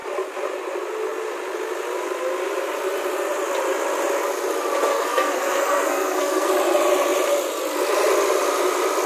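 JCB 3DX backhoe loader's diesel engine running as the machine works, its note wavering up and down.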